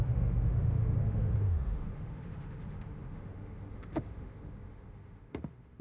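A car's engine rumbling low and loud, fading over the first two seconds into a quieter hiss. Two sharp clicks follow, about four seconds in and again near the end.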